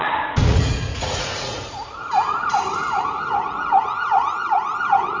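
A car crash: a sudden heavy impact about half a second in with a shattering spill of glass and debris. An emergency-vehicle siren in a fast yelp then rises and falls about two and a half times a second.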